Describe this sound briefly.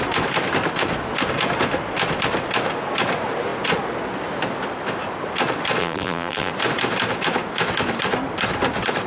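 Portable typewriter being typed on: fast runs of sharp key clacks, broken by a few short pauses.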